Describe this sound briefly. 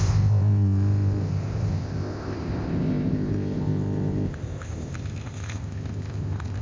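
Jet ski engine running under way with the hiss of spray and wind.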